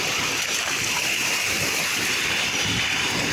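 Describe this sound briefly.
Cycle rickshaw wheels rolling through standing water on a flooded road, a steady wash of splashing, with street traffic around it.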